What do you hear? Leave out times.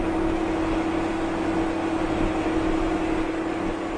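Case IH Quadtrac 580's diesel engine running steadily under load as it pulls a tile plow through the soil, laying drainage tile. A strong steady hum rides over the engine noise, and the level holds even for the whole stretch.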